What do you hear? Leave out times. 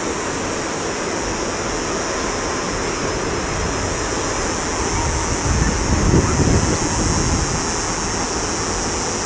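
Steady rushing of a river heard from the hillside above, with wind in the vegetation.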